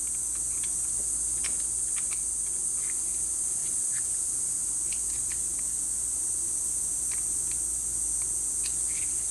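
Scattered light clicks and taps of small metal transmission valve body parts being handled and fitted, over a steady high-pitched hiss and a low hum.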